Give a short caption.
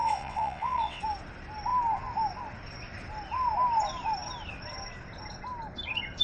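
Birds calling over the steady rush of a rocky stream.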